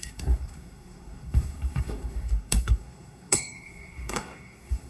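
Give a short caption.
Clicks, knocks and plastic rattles of an old cordless electric screwdriver's housing being pried and taken apart with a screwdriver, over low handling rumble. Irregular sharp knocks.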